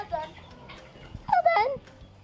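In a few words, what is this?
poultry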